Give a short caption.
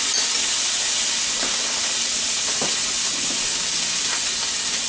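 Grated garlic and fresh oregano leaves sizzling in hot oil in a stainless steel pan.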